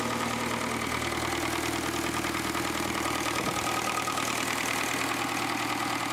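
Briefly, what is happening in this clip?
Grey Fergie (Ferguson TE20) tractor engine idling steadily, running again after five years standing.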